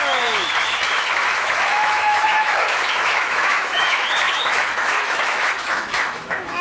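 Audience applauding steadily, with scattered cheers and whoops over the clapping.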